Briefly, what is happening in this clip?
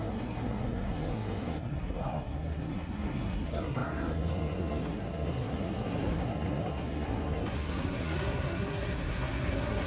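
Wind rushing over the microphone and the steady rumble of a moving passenger train, recorded out of the open side of the coach at speed.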